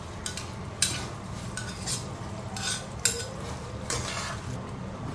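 Metal spatula clinking and scraping against a black iron kadai while stirring a thick potato curry, in scattered short strokes over a steady low hum.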